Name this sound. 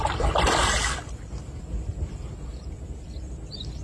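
fish splash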